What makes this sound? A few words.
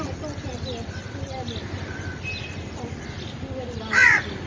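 crow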